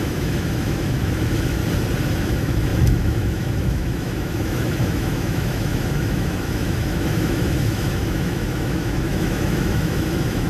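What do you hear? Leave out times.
Steady low road rumble of a car at highway speed, heard from inside the cabin: tyre and engine noise.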